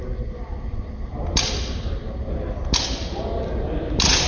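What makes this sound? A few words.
rifle slap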